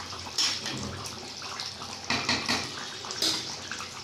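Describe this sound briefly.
Thick chicken curry gravy simmering in a wok.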